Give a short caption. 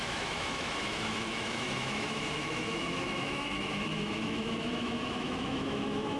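A Class 345 Aventra electric train pulling out of the platform and accelerating away. Its traction motors whine in several tones that rise together in pitch while growing louder.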